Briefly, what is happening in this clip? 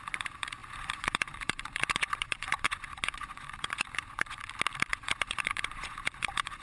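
Dirt bike riding a muddy trail, its engine running steadily under a dense, continuous crackle of rapid clicks and rattles.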